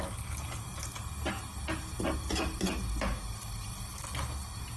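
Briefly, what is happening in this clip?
A spoon stirring chunks of potato and vegetables in broth in a pan: liquid sloshing.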